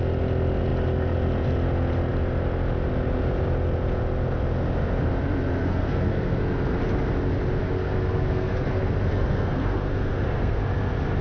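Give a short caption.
Honda Navi minibike's small single-cylinder engine running steadily under way, with a heavy low rumble.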